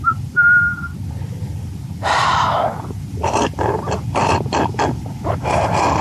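A man drinking juice noisily, with a run of irregular slurps, gulps and breaths. Near the start there is a short, high, whistle-like tone.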